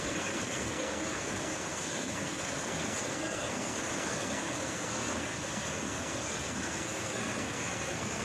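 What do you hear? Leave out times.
Double-stack intermodal freight train's container well cars rolling past: a steady rumble and clatter of steel wheels on the rails.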